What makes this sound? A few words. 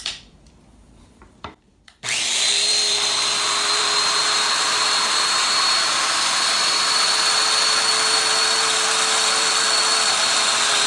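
domino joiner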